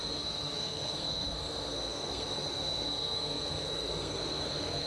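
High-speed blown film extrusion machine running: a steady, loud rush of air and machinery with a constant high-pitched whine over it.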